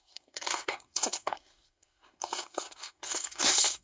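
A stiff plastic blister pack being slit with a folding knife and torn open, crackling and crinkling in short irregular bursts. The loudest, longest crinkle comes about three and a half seconds in, as the plastic is pulled apart.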